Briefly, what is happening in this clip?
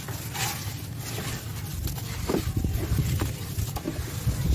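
Hands squeezing and crumbling wet sand-and-cement mush in a bowl of watery paste: wet squelches, gritty crumbling and short pops.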